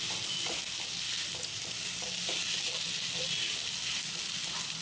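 Crumbled khoya (mawa) being roasted and stirred in a non-stick frying pan with a wooden spatula. A steady high sizzling hiss runs under irregular soft scraping strokes of the spatula against the pan.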